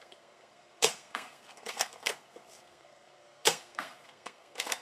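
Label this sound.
gel blaster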